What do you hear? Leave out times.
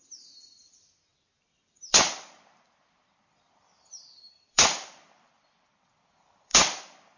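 Three semi-automatic pistol shots.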